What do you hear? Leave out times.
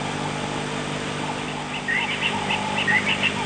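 Outdoor bush ambience.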